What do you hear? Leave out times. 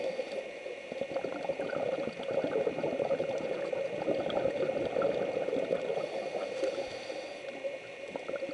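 Scuba diving heard underwater: regulator breathing and bubbling exhaled air.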